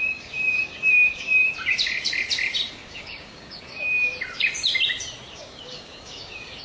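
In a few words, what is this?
bird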